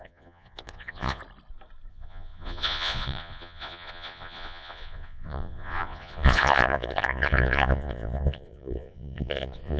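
Seawater sloshing, gurgling and splashing around a camera at the surface of a choppy sea, loudest and most jumbled about two thirds of the way through, with low thumps as waves hit the camera.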